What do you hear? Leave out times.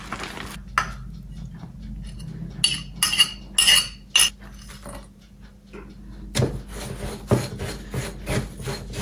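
Wooden rolling pin knocking and rolling over biscuits in a plastic bag, crushing them into crumbs with crinkling plastic. Later a few sharp ringing glass clinks.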